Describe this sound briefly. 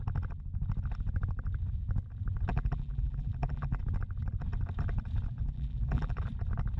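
Low rumble of a vehicle driving along a rough dirt road, heard from inside the cabin: engine and tyres on dirt, with frequent small knocks and rattles from bumps.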